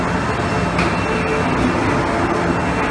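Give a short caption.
Steady running noise of fruit-packhouse machinery and an automated bin-handling vehicle moving apple bins: a low hum with a faint high whine.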